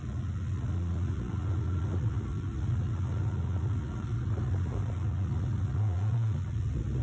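Outboard motor running steadily at speed as the boat tows a banana boat, with a constant low hum over the rush of churning wake water and wind.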